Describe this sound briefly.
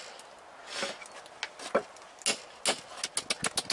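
A hammer striking a steel sledgehammer head to drive it down onto its wooden handle: sharp metallic clanks in runs of several blows with short pauses between.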